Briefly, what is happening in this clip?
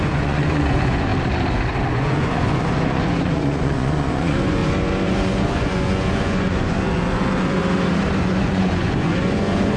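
Snowmobile engine running under way, its pitch rising and falling again and again as the throttle is worked, over a steady rush of track and wind noise.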